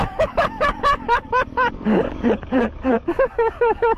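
High-pitched laughter: a quick run of short 'ha' sounds, about five a second, with a second, lower laugh joining in for the second half.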